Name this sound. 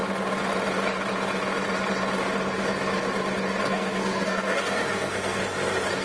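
drill press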